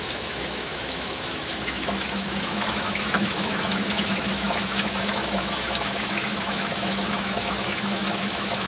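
A steady hiss with fine crackling, like light rain or trickling water, under a faint low hum; it cuts off suddenly near the end.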